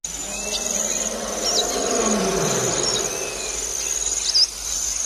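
Insects chirping in a steady high-pitched trill, with a few short high chirps over it. A faint low rumble falls away about three seconds in.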